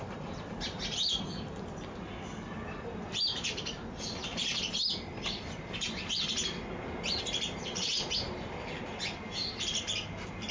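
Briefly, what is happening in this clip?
House sparrows chirping in short, irregular bursts, with occasional wing flutters as birds fly in and out.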